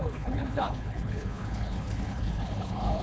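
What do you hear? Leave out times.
Fishing boat's engine running steadily with an even low drone, with a few short shouted words over it.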